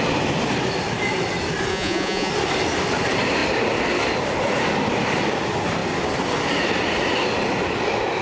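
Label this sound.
freight train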